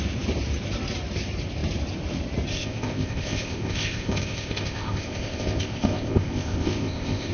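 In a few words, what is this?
train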